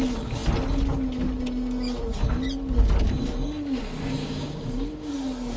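Timber truck's engine and crane hydraulics running while the crane loads logs: a steady hum that rises and falls in pitch several times as the crane moves, with a dull knock about two and a half seconds in.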